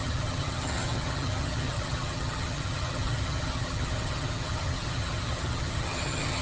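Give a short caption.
Steady ambient background noise: a low, even rumble under a soft hiss, with no distinct events.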